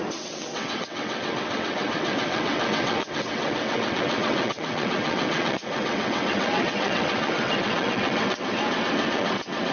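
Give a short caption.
Diesel-electric locomotive (a CC203) running at close range beside the coupling.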